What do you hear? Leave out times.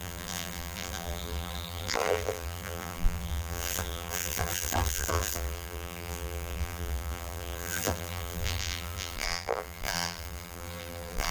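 A metal rammer is pounded down into a cardboard firework tube to pack a clay plug tight, giving about twenty sharp knocks at an uneven pace.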